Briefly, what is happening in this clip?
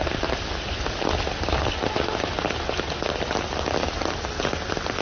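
Heavy rain falling steadily on wet paving.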